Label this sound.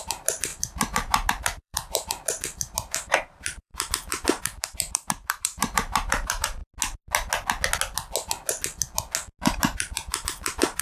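LEGO bricks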